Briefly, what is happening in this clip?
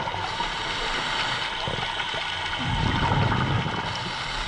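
Scuba diver breathing through a regulator underwater.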